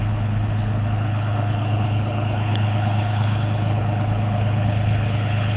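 A vehicle engine idling steadily: a constant low drone that does not change in level.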